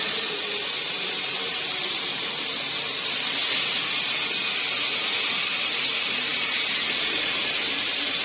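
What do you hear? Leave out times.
Automatic bottle labeling machine running.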